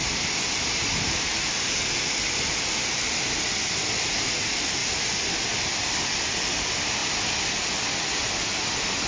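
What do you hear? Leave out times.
Steady, continuous rushing of the Wachirathan Waterfall, a large cascade of water pouring down a rock face into a pool.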